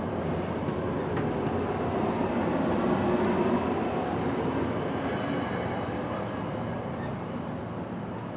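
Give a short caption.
Virginia Railway Express commuter train's stainless-steel bi-level cars rolling past: a steady rumble and rattle of wheels on rail, with a few thin whining tones from the wheels.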